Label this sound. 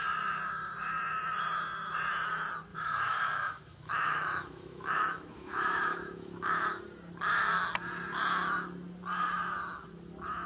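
crow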